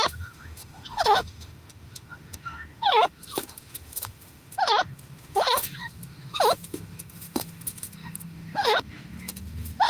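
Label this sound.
francolin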